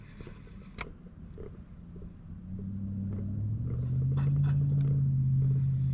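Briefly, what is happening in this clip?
Steady high-pitched drone of summer insects, broken by scattered sharp clicks.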